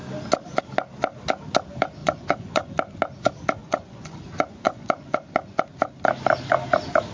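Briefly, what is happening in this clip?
A knife chopping garlic cloves on a thick round wooden chopping board.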